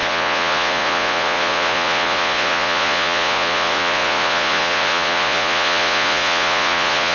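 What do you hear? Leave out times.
Model aeroplane's motor and propeller running at a steady cruise, heard from the onboard camera: a steady whine over a loud rush of wind.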